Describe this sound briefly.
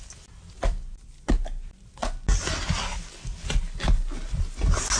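Silicone spatula folding meringue and pistachio powder in a stainless steel bowl.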